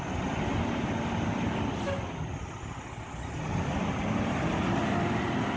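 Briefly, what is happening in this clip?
Rear-load garbage truck's diesel engine running as the truck drives off, its pitch rising and falling several times as it pulls away.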